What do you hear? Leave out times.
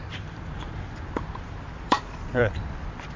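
Tennis rally: a ball struck by tennis racquets.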